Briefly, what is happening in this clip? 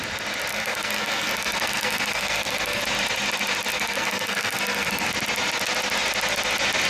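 Lada 21074 Group A rally car's 1.6-litre four-cylinder engine idling, heard inside the cabin.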